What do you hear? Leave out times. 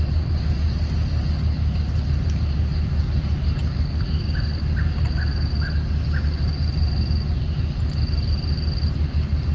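Steady low rumble throughout.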